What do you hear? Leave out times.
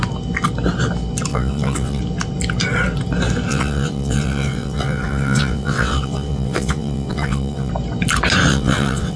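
A person chewing food close to the microphone, mukbang-style: wet smacking and mouth clicks that keep on throughout.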